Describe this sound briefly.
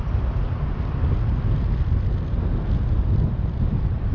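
Steady road and traffic noise from a vehicle driving through city streets, with a low rumble of wind on the microphone.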